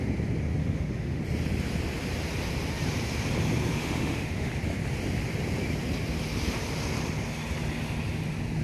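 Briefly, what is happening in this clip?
Wind buffeting the microphone over choppy harbour water.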